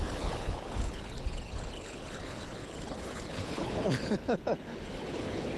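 Surf washing onto the beach, a steady rush of noise with a low rumble underneath; a short voice cuts in about four seconds in.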